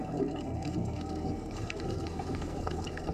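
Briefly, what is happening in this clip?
Muffled underwater sound of scuba divers: a continuous low rumble and bubbling from regulator exhalations, with faint clicks.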